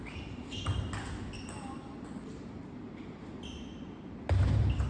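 Table tennis rally: a celluloid ball clicking off rackets and the table, with rubber-soled shoes squeaking on the sports floor. A single loud, heavy thud comes about four and a half seconds in.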